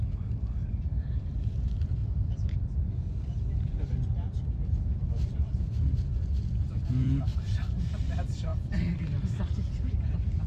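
Steady low rumble of an ICE high-speed train heard from inside the passenger cabin while travelling at speed, with a few brief, indistinct voices near the end.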